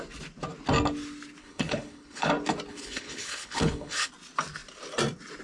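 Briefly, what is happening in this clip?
Hand work on a tractor engine.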